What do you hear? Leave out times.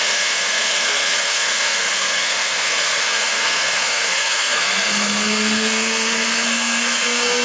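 Dornier 328JET's Pratt & Whitney Canada PW306B turbofans running on the ground: a loud, steady rushing hiss with a high whine.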